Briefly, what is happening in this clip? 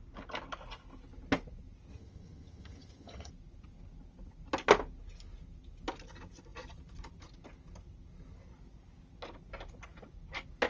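Mini claw machine: scattered sharp clicks and knocks.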